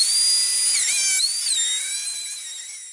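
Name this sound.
router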